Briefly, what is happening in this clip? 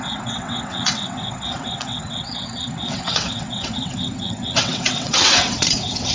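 A steady, high, fast-pulsing insect trill, with scattered clicks and knocks from a wire live-animal trap being handled and opened by gloved hands.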